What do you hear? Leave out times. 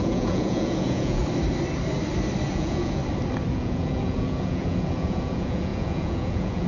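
Steady jet noise on an airport apron.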